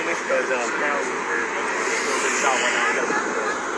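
A steady rushing noise, with faint, indistinct voices in it.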